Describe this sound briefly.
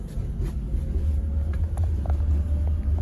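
71-402 tram running along the line, heard inside the passenger car: a loud, steady low rumble of wheels on rails and the running gear.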